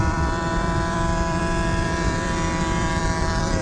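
Two-stroke scooter engine held at steady high revs, a steady whine, over wind and road rumble.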